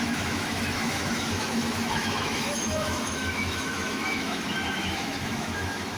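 Satnam 952 combine harvester's diesel engine running steadily at close range, with its tyres churning and splashing through muddy floodwater.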